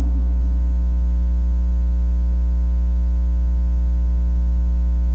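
Steady electrical mains hum in the church's microphone and sound-system feed: a loud, unchanging low hum with a buzzing stack of overtones above it.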